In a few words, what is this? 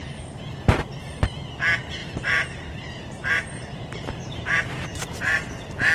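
duck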